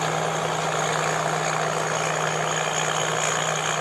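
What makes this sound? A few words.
combine harvester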